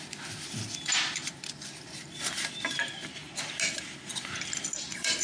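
Metal keys on a key ring jangling and clicking against a brass lock cylinder and a small bench vise as the cylinder is handled and clamped. Scattered light clicks, with a few sharper clicks near the end.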